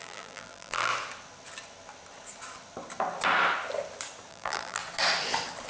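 Plastic LEGO bricks being handled and pressed onto a model on a wooden tabletop: three main sharp clicks and knocks, about a second in, about three and a half seconds in (the loudest) and about five seconds in, with smaller ticks between.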